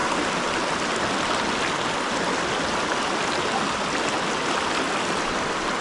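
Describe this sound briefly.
River water rushing steadily over rocky riffles and small rapids.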